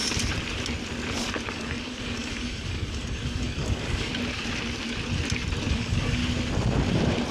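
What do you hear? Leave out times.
Mountain bike riding fast down a dirt singletrack: rumble of the tyres on the dirt, with the bike rattling and knocking over bumps and wind buffeting the microphone.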